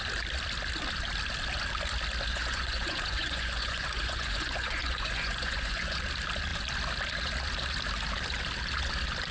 Paper Dome, 桃米里 Nantou County - Flow sound
Frogs chirping, Flow sound, Insects called
Puli Township, 桃米巷52-12號, 18 April 2016, ~21:00